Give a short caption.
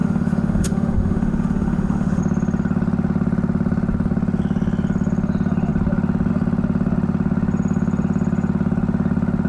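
A fishing boat's engine running steadily at an even speed, with a constant low hum.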